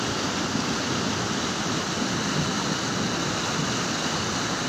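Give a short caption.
The Melamchi River in flood, a torrent of muddy, silt-laden water rushing over its rocky bed: a loud, steady rushing noise.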